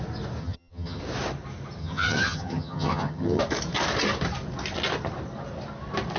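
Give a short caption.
Four-week-old young pigeons cooing in low, wavering calls, with a few short rising squeaks and occasional wing flaps.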